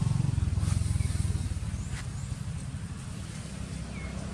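A vehicle engine running with a low, rapidly pulsing rumble that fades away over the first two or three seconds, with a few faint, short high chirps.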